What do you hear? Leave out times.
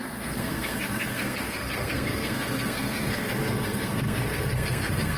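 Two toy train whistle blasts from an American Flyer 315 Pacific model steam train.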